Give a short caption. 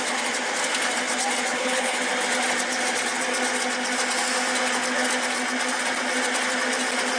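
Centre lathe running steadily with its spindle turning during knurling, the knurl wheels pressed into the spinning workpiece; an even mechanical hum that holds one pitch throughout.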